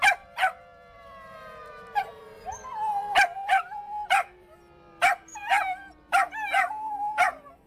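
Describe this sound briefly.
A dog howling, yipping and barking along with an outdoor tornado warning siren. The siren holds a steady tone.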